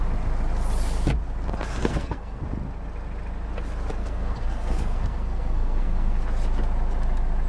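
Toyota Land Cruiser Prado's 2L-T four-cylinder turbo-diesel running steadily at idle, heard from inside the cabin. A few clicks and rustles of handling come about one and a half seconds in.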